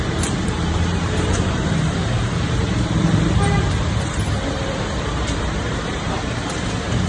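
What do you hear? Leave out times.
Steady street traffic noise, with vehicle engines running close by, and indistinct voices under it.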